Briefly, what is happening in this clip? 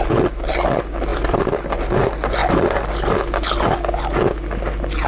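Close-miked mouth sounds of eating spoonfuls of a broth-like dish: chewing, sipping and wet smacking as a dense, continuous run of small clicks.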